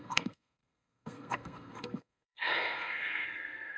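A man's audible breath, drawn in for about a second and a half near the end, after a couple of faint clicks.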